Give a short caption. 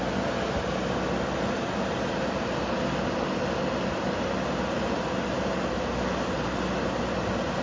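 Diesel engine of a JCB 3DX Super backhoe loader working under load as it drives and pushes soil with its front loader bucket.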